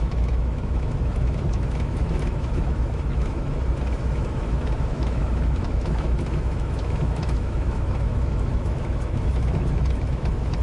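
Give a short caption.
Inside a vehicle's cab driving along a rough dirt track: a steady low rumble of engine and tyres, with small rattles and clicks from the cab throughout.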